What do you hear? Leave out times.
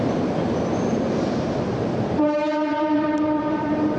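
Electric trains in an underground station.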